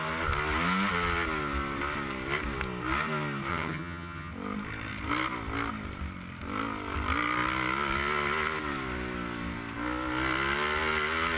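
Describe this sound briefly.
Honda TRX300EX sport quad's single-cylinder four-stroke engine, heard from the rider's seat, revving up and falling back again and again through the gears under hard racing throttle.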